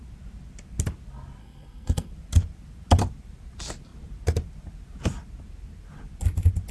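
Typing on a computer keyboard: single keystrokes spaced irregularly, about one every half second to a second, then a quick run of several keys near the end.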